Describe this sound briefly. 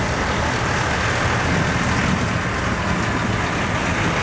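Line of heavy trucks driving past one after another, with diesel engine and tyre noise throughout.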